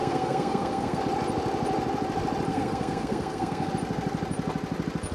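Small engine of an aluminium rail maintenance cart running with a fast, even chugging as the cart rolls along the track, a steady whine over it. The sound slowly drops and the whine fades out near the end as the cart slows down.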